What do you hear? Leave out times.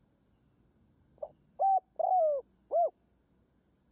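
Caged decoy spotted dove cooing.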